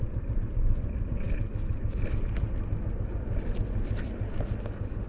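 Motorcycle being ridden along a road, its engine running steadily under a low wind rumble on the handlebar-mounted camera's microphone.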